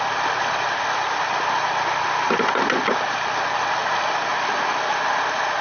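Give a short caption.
Plastic jug and fishing net being handled.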